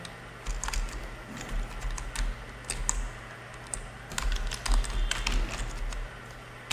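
Typing on a computer keyboard: irregular short runs of keystroke clicks with pauses between them, over a faint steady low hum.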